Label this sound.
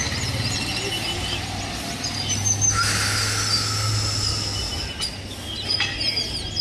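birds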